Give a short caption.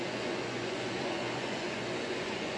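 Steady, even rushing background noise of a large exhibit hall, like ventilation, with a faint low hum running under it.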